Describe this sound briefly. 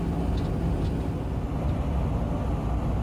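Rollback tow truck cruising at highway speed, heard from inside the cab: a steady engine drone with tyre and road rumble.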